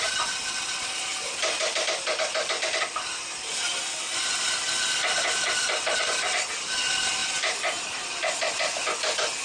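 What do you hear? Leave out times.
Bandsaw blade cutting through thick round wooden slabs, a steady hiss of the blade in the wood.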